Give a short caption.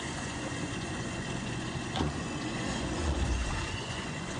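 Mercury 300 hp Verado 4.6-litre V8 outboard engines starting and idling at about 620 rpm, a steady low hum.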